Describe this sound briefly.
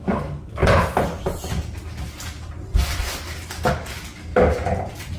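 Hard plastic parts of a toy ride-on ATV knocking and clattering as they are handled and fitted onto the axle, in an irregular string of clicks and knocks.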